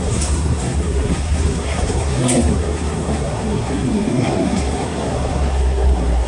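Airliner cabin noise during landing: a steady low rumble of the aircraft's engines and airflow, heard from inside the cabin, with a few faint clicks.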